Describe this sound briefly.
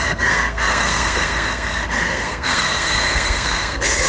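A person breathing audibly close to the microphone.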